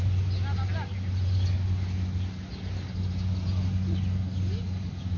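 An engine idling with a steady low hum. Short distant calls or voices come in about half a second in.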